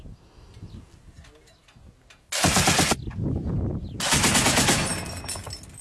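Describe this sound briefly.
Belt-fed machine gun firing automatic bursts.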